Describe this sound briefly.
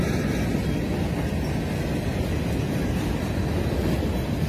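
Freight cars of a passing CSX train, mostly hoppers and gondolas, rolling by close at hand: a steady rumble of steel wheels on the rails.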